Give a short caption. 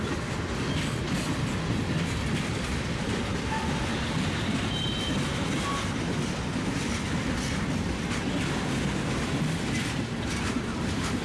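Freight cars of a mixed freight train (gondolas, tank cars, coil cars) rolling past: a steady rumble and clatter of steel wheels on rail, with a few brief high wheel squeals.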